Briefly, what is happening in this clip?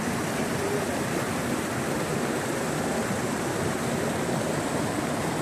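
Small waterfall rushing steadily over rocks and cascading down a rocky stream.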